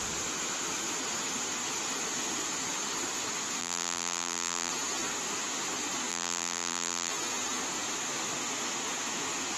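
Waterfall pouring over rock ledges into a shallow pool, a loud, steady rush of falling water.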